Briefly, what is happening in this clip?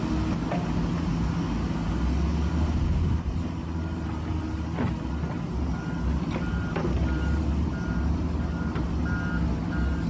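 JCB backhoe loader's diesel engine running under load while the backhoe arm digs and swings.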